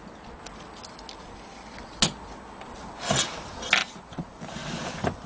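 Handling noises: a single sharp click about two seconds in, then a few short rustles and knocks.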